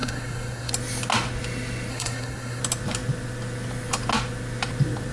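Scattered clicks of a computer mouse and keyboard being worked at a desk, about eight sparse taps with the loudest a little under one and a half seconds in, over a low steady electrical hum.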